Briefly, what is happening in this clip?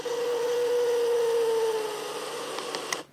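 Resistograph's electric drill motor whining as it spins its thin needle drill.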